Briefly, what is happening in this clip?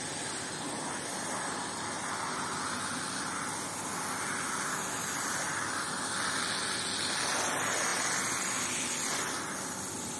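Pressure washer running, its water jet spraying across a soaked, foamy rug: a rushing spray over a steady machine drone.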